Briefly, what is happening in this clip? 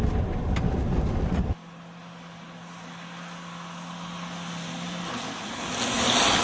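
Fiat Bravo driven hard on a gravel road: loud engine and tyre-on-gravel rumble heard from inside the cabin.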